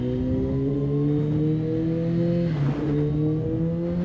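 Kawasaki Ninja H2's supercharged inline-four engine pulling under acceleration, its pitch climbing steadily. The pitch dips briefly about three seconds in, then climbs again.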